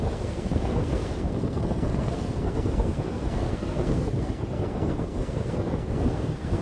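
Wind buffeting the microphone of a camera aboard a ship under way: a steady, low, gusting noise with no pauses.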